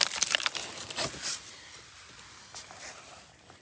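A few short scrapes and knocks on rock and gravel in the first second and a half.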